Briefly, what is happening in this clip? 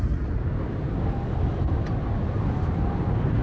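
City street traffic: a steady low rumble of passing vehicles.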